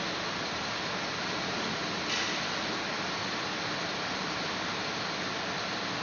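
Steady background hiss and hum, with a short soft hiss about two seconds in.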